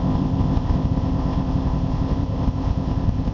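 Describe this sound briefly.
Steady low-pitched noise inside the cockpit of a Cessna Citation Sovereign business jet rolling along the runway and turning off onto a taxiway: its engines' steady hum with faint steady tones over the rumble of the rollout.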